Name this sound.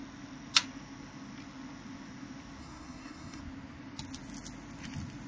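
turntable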